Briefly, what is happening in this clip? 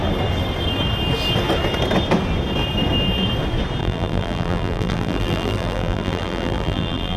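Tsunami floodwater rushing through a town, a steady dense noise of churning water sweeping cars and debris along, with a few faint knocks.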